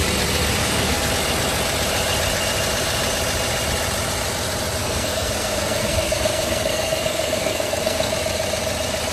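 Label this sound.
truck engine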